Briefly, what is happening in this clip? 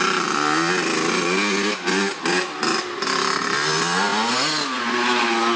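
Kawasaki 80cc two-stroke dirt bike engine being ridden hard, its pitch climbing and falling back again and again as the throttle is opened and closed.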